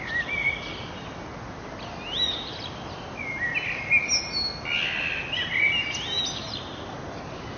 Rue des Dames de la Prte, Toulouse, France - Birds of the old hopital 02
old hospital, birds, in the distance the noise of the city
people walking, motorcycle, and car
Captaation :
ZOOMh4n